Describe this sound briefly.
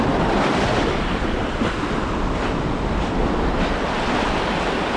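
Sea surf breaking and washing up the beach in slow surges.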